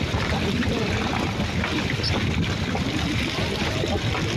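Water trickling and splashing on a fishing boat's deck while a net full of small fish is handled, with many small scattered knocks and rustles. Men's voices murmur in the background.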